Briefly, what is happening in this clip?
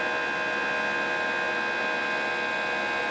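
Cabin noise of an Airbus A321 climbing after takeoff: its CFM56-5B turbofan engines running steadily at climb thrust, an even rushing noise with several steady tones humming through it.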